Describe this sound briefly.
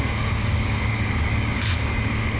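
Light aircraft engine and wind rushing past an open jump door, loud and steady.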